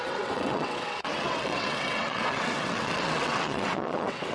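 Street traffic noise from passing vehicles, steady and loud, with louder uneven bursts near the end.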